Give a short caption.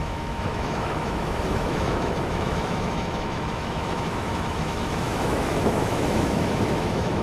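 A steady rumbling noise drone, heaviest in the low end.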